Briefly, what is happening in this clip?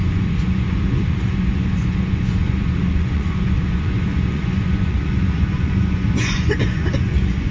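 Cabin noise of an Embraer 190 moving slowly on the ground: a steady low rumble with a faint, even whine from its idling turbofan engines.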